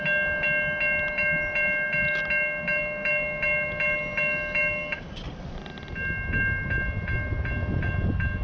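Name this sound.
level crossing bell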